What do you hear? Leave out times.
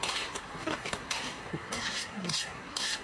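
Close-up eating sounds: ramyeon noodles and broth slurped from a ladle-spoon, with metal chopsticks clinking and scraping against the spoon and pan.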